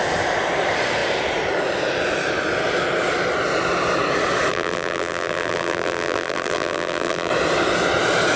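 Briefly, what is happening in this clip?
Pahl Taurus two-stage turbine and five-blade main rotor of a large-scale RC Mi-24 helicopter in flight.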